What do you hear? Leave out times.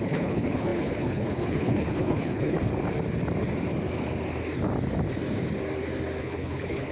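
Steady rush of wind buffeting the microphone of a camera on a moving road bike, mixed with road noise.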